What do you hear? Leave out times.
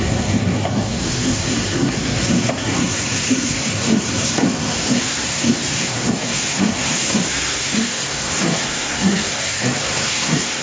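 Steam locomotive working hard.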